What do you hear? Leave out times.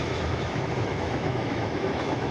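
Intermodal freight train, led by two NR class diesel-electric locomotives, crossing a steel girder viaduct.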